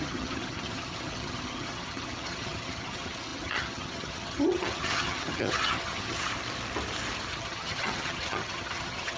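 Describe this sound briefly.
Pasta, sausage and gravy sizzling steadily in a stainless steel skillet as the gravy cooks down, stirred with a wooden spatula, with a few sharp knocks of the spatula against the pan.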